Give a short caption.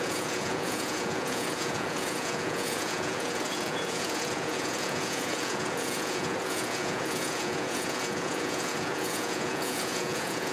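Flexo folder gluer for corrugated boxes running, with board blanks feeding through its folding section: a loud, steady mechanical noise with a constant hum and rapid, irregular clicking and clattering.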